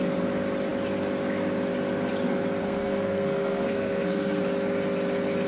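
Water running and trickling in an aquarium with a waterfall feature, over a steady motor hum from the tank's pump.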